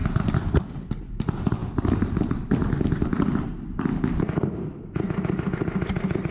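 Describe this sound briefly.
Blank gunfire from reenactors' rifles and machine guns: many shots overlapping into a dense crackle, with brief lulls.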